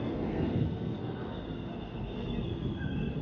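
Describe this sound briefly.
New York City subway train pulling into a station.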